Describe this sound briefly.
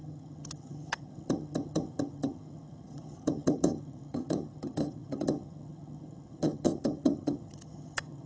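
A raccoon eating dry cat food from metal bowls.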